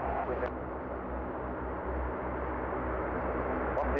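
The four turboprop engines of a C-130 Hercules running on the ground, a steady low propeller drone with a constant hum above it. A short click comes about half a second in.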